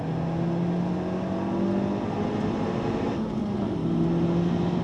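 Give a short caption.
Honda Civic Type R's turbocharged four-cylinder engine accelerating hard, heard from inside the cabin.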